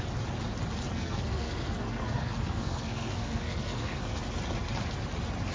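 Steady hiss with a low rumble, heard from inside a car.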